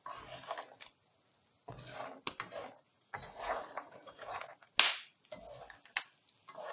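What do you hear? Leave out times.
Wooden spoon stirring almonds through sandy, crystallised sugar in a non-stick pan: irregular scraping and rattling in short stretches, with a few sharp clicks.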